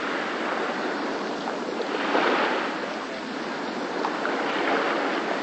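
Small sea waves washing and lapping at a wooden jetty, a steady wash that swells about two seconds in.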